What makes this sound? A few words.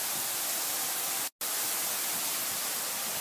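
hiss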